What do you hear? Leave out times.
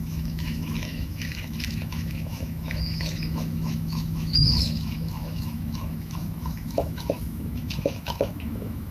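Labrador retriever chewing and biting into a large grilled sandwich, a run of irregular wet smacks and small crunches.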